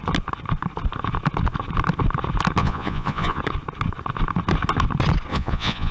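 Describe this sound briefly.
Hog dogs barking and baying steadily in the distance.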